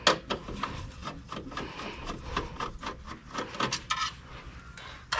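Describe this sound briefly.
Sheet-metal chassis and plastic parts of a Dell Precision 7920 workstation tower being handled during disassembly: irregular clicks, knocks and scraping.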